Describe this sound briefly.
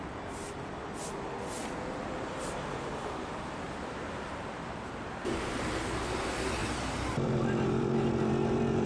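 City street traffic noise.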